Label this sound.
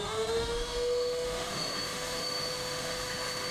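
vacuum cleaner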